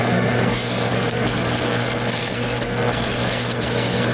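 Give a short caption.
Aerosol can of enamel primer spraying, a steady hiss with a few brief breaks as the nozzle is let off, over a steady low hum from the spray hood's exhaust fan.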